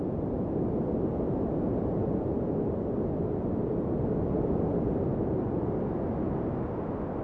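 A steady low rumbling noise with no distinct events, swelling slightly at the start.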